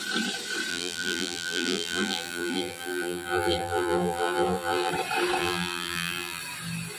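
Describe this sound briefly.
A thump.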